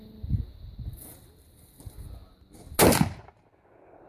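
A single rifle shot about three seconds in, loud and sharp with a short ring-out, preceded by a dull thump about half a second in.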